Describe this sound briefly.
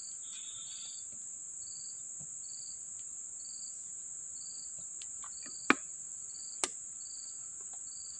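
Steady high-pitched drone of forest insects.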